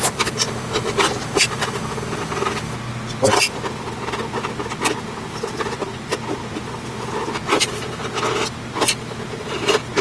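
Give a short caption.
Scattered clicks and light knocks of a screwdriver and hands working on the plastic housing of a Ninja blender motor base, taking out screws, with a few louder clacks. A faint steady low hum runs underneath.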